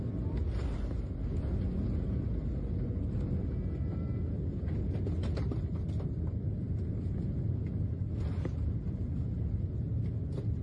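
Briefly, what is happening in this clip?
Steady low noise of a Boeing 787-9's Rolls-Royce Trent 1000 engines and rushing air, heard inside the passenger cabin on final approach to landing.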